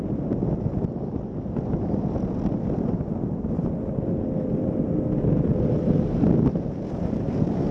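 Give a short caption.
Heavy wind buffeting on the microphone of a Formula One tunnel-hull powerboat running at racing speed, mixed with the outboard engine and rushing water spray.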